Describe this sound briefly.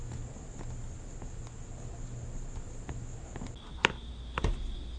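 Close-up handling of nail-art tools on a plastic nail stand.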